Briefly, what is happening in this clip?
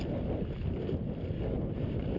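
Mountain bike ridden fast over a dirt forest trail: wind buffeting the camera microphone over the rumble of the tyres.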